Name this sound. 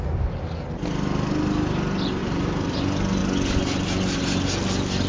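spray bottle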